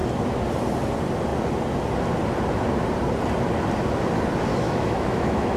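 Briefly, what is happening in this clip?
Steady in-cab drone of a Mercedes-Benz truck cruising at about 90 km/h on a wet motorway: engine and tyres on wet road.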